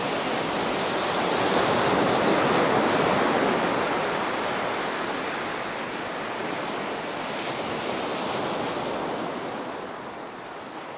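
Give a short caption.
Sea waves breaking on a beach.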